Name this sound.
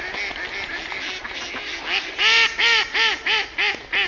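duck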